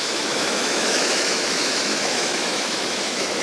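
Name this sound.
ocean waves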